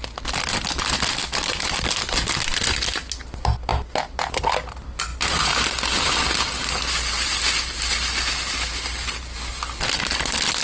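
Clear plastic snack bag crinkling and dried hamster snacks (dried apple slices and shredded cabbage) rustling as they are tipped out into a plastic tub. Dense crackling with many sharp clicks, louder again near the end.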